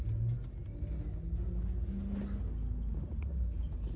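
Daewoo FX116 coach's diesel engine running, heard from inside the passenger cabin as a deep, steady rumble.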